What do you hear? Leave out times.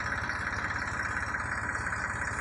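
Farm tractor engine running steadily at low speed, driving a spray pump that feeds a long hose to a hand-held spray gun.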